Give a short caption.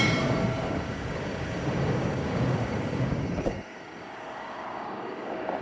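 Electric train running past on the tracks.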